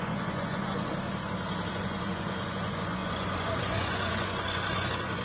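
Sonalika 45 HP tractor's diesel engine running steadily under load as it drags cage wheels and a puddler through wet mud.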